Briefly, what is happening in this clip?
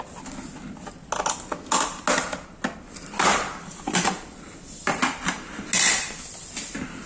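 Irregular clicks, taps and scrapes of a small screwdriver and fingers on the plastic underside of a laptop, unscrewing and prying off the access cover.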